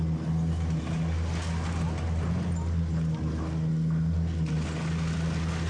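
Hydraulic excavator's diesel engine running steadily under load as its arm pulls down a brick-and-timber building. Demolition debris falls and clatters down about four and a half seconds in.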